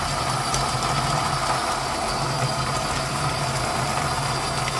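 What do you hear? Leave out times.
Breville BCG-6500XL conical burr coffee grinder running steadily, its small electric motor turning the burrs as beans are ground; the switch and timer are bypassed, so the motor runs continuously off the mains.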